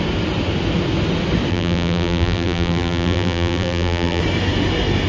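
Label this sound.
train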